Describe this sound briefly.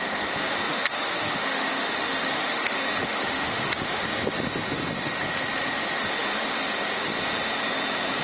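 An R62A subway train of the 7 line stands at an elevated station, its equipment giving a steady whine over a hissing hum, with a few clicks.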